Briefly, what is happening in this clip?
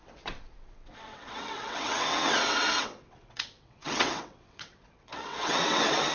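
Cordless drill boring #30 holes through the aluminium structure of a kit aircraft's horizontal stabilizer.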